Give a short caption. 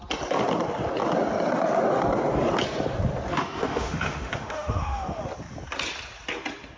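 Skateboard wheels rolling over concrete, with sharp clacks of the board striking the ground.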